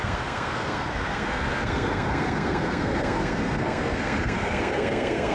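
Small surf waves washing onto a sandy beach as a steady rush, with wind buffeting the microphone in a low rumble.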